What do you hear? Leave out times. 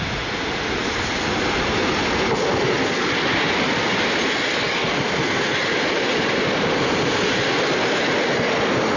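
PKP EP07 electric locomotive and its train of passenger coaches passing along the platform at speed.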